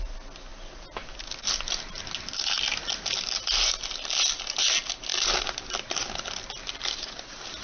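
A foil-wrapped trading card pack being torn open and crinkled by hand: a run of crackling rips and rustles, thickest in the middle and easing off near the end.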